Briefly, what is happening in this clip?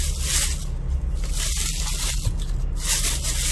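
Paper and plastic carrier bags rustling and crinkling in irregular bursts as takeaway food containers are lifted out and unwrapped, over a steady low hum.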